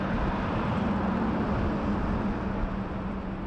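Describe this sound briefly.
Heavy diesel truck engine running close by with a deep, steady drone as a tractor-trailer moves past.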